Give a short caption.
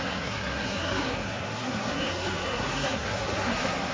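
Diesel engine of a self-loading concrete mixer truck running steadily as the machine drives past. A faint high whine rises and falls a few times.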